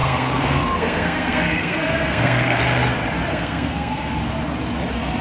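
Monster truck's supercharged V8 running at low revs while the truck drives slowly, its pitch rising and falling a few times.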